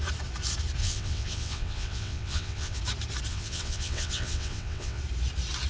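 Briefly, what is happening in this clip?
Paper towel wet with rubbing alcohol scrubbing glue residue off the inside of a MacBook Pro's aluminium case where the battery was stuck down. A faint, irregular scratchy rubbing.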